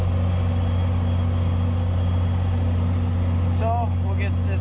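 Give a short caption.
Diesel tractor engine running at a steady working speed, heard from inside the cab as a low drone.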